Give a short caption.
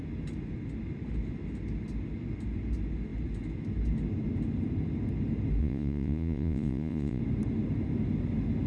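Cabin noise of a Boeing 737-800 taxiing.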